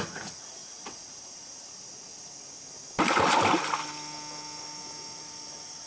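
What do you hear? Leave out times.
A freshly landed piranha flopping on the wooden floorboards of a boat.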